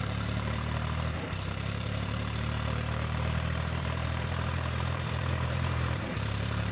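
Powertrac Euro 50 tractor's diesel engine running steadily as it pulls a loaded trailer over loose sand; its pitch dips slightly about six seconds in.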